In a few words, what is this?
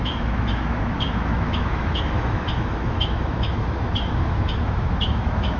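bus buzzer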